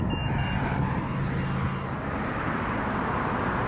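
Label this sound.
car engine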